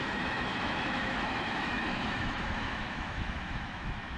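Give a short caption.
Freight train container wagons rolling past, a steady noise of steel wheels running on the rails.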